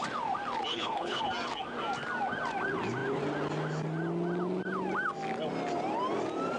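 Police car sirens. One cycles in a fast yelp, about three sweeps a second, then changes about five seconds in to a slow wail that falls and then rises again.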